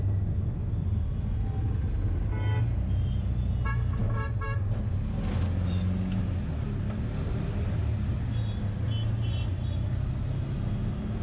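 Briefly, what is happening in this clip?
Auto-rickshaw engine running steadily from inside the open cab as it drives through traffic, with vehicle horns tooting repeatedly: short toots and brief honks come several times.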